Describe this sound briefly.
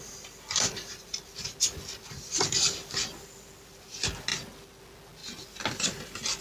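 Cardboard and paper packaging of a screen-protector box being handled: soft scraping and rustling with scattered light taps.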